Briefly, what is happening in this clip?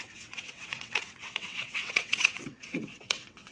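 A square of thin craft paper crinkling and rustling as it is folded and creased by hand.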